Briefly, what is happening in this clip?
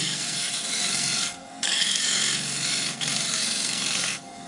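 Lathe tool cutting a spinning mulberry blank: a loud continuous hiss of the cut.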